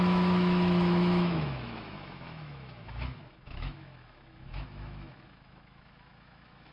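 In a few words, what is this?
SUV engine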